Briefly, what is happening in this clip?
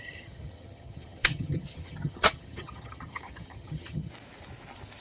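Shetland sheepdog puppy eating dry kibble from a plastic bowl: soft, irregular crunching and clicking of the kibble.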